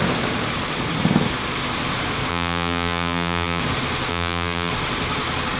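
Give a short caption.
Steady mechanical whirring of Lego motors and gearing as the automated container crane, train and monorail run.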